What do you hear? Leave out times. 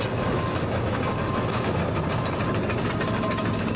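A tracked hydraulic excavator with a grapple, its diesel engine running under load, demolishing a steel canopy: irregular clanks and crunches of steel beams and sheet metal.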